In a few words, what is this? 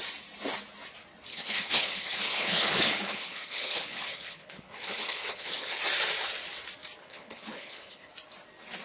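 packaging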